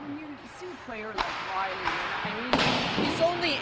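A person's voice speaking, fainter and farther from the microphone than the coach's answer around it, most likely a reporter putting the next question. There is a short click about a third of the way in and a sharp knock about two-thirds of the way in.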